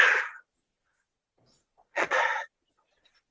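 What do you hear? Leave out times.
A man's heavy exertion breathing.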